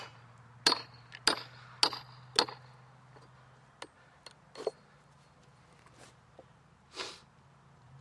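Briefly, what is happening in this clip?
A hammer drives steel splitting wedges into a green maple log.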